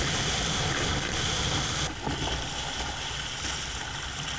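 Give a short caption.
Water rushing and splashing along a sea kayak's hull as it surfs small waves, heard close up from a deck-mounted camera, with a few louder surges of splashing.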